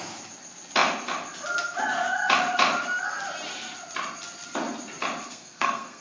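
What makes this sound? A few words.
rooster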